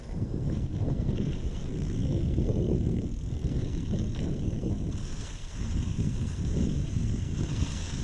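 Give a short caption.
Wind buffeting the microphone over gravel-bike tyres rolling through wet gravel and slush.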